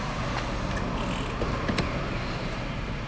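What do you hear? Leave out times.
Wind rumbling on the microphone of a moving road bike.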